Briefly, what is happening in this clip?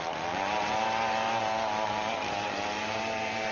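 Two-stroke chainsaw ripping a damar log lengthwise, the engine running under load with its pitch wavering as the bar bites.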